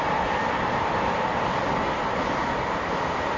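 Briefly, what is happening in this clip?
Metro train running underground, heard from inside the carriage: a steady rumble and rush of wheels on rail, with a faint steady whine above it.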